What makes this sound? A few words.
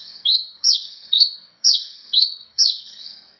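sunbird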